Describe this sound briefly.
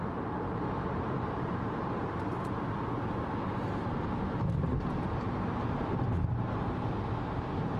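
Steady road and engine noise heard inside a car's cabin while cruising on a freeway.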